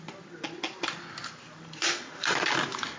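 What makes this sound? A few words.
makeup brush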